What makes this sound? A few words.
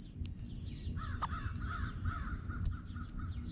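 cardinal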